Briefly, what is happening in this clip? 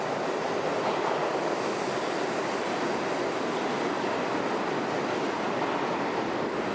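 St. Louis Car Co. R42 subway train departing: a steady running noise of steel wheels on the rails that stays at the same loudness as the train pulls away into the tunnel.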